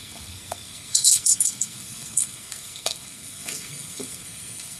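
Metal tongs clicking and clinking against a small wire-rack grill and plates as food is laid on it: a quick run of sharp clinks about a second in, then scattered light ticks.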